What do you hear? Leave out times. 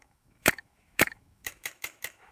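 Shocker RSX paintball marker firing.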